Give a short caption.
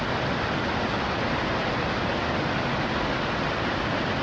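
Steady rush of a mountain stream's cascades and waterfalls, running high after two days of rain.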